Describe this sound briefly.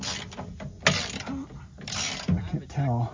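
Hand ratchet wrench clicking in repeated short bursts as its handle is swung back and forth on a rusty bumper bolt.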